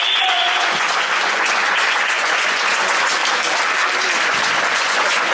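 Spectators applauding, with a dense even clatter of hand claps. A high steady tone sounds over it and stops about a second in.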